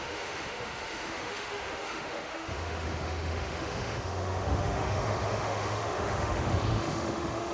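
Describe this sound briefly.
ATR 72-500 turboprop airliner's engines and propellers running as it taxis, a loud steady propeller drone with a layered hum.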